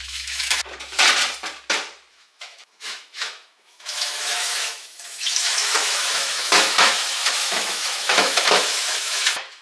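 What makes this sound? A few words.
faucet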